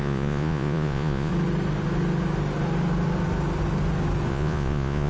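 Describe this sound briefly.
Classic Mopar E-body muscle car cruising at steady freeway speed, heard from inside the cabin: a steady low engine drone over tyre and wind noise.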